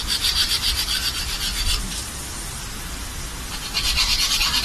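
Nail file rubbing back and forth across a fingernail in quick, faint strokes, stopping for about two seconds in the middle before starting again.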